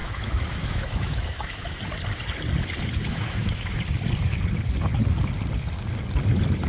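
Gusting wind rumbling on the microphone over the steady rush of a moorland stream, rising and falling unevenly.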